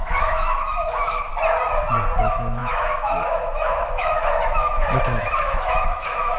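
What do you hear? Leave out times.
A pack of beagles baying as they run a rabbit's trail, many voices overlapping without a break.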